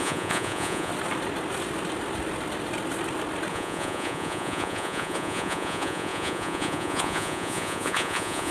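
Kitchen knife slitting along the fold of a large sheet of chart paper, a soft paper rasp over a steady background hum. A few sharp clicks of paper and knife being handled, the loudest near the end.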